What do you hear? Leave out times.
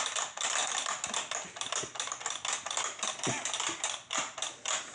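Rapid, continuous plastic clicking and clacking from the Hydro Strike tabletop water game as its handles are worked over and over during play.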